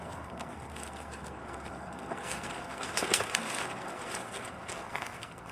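Mostly near silence, with a short flurry of faint crunching clicks about halfway through from steps on a gravel path.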